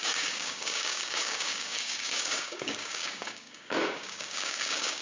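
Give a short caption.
Clear plastic bag crinkling as it is opened and pulled off a stack of paper manuals, with paper rustling as the booklets are handled.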